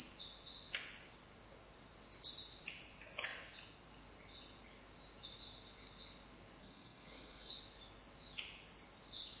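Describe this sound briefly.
A steady high-pitched whine hums under the recording, with a few faint clicks now and then, such as from a computer mouse.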